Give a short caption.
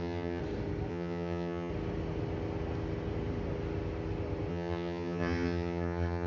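A steady mechanical hum made of several held tones, unchanging throughout, with faint voices under it.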